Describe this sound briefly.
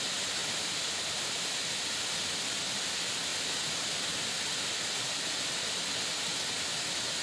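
Waterfall pouring: a loud, steady rush of falling water, heavy on hiss, that never lets up.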